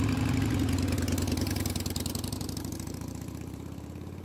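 Harley-Davidson Iron 883 air-cooled V-twin motorcycle engine idling steadily, fading away from about a second in.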